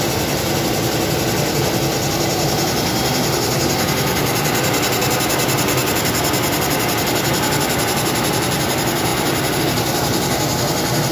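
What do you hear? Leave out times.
DGM Smartfold 800SL Classic folder-gluer running at production speed, about 40,000 cartons an hour, giving a steady mechanical noise of belts and rollers.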